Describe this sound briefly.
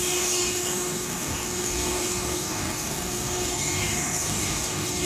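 A CNC curve-cutting saw running steadily, its narrow blade sawing a curve through a stack of thick wood blocks, with a constant high hiss.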